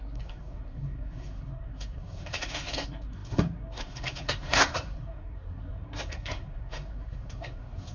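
A foil trading-card pack wrapper crinkling as it is opened, with the knock of a hard plastic card case being handled and set down; the loudest rustles and knocks come about two and a half and four and a half seconds in, over a steady low hum.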